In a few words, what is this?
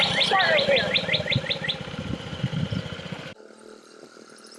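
bird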